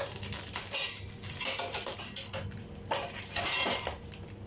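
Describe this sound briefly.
Irregular scraping, knocking and crunching of a kitchen utensil working in a bowl while mixing crêpe batter ingredients.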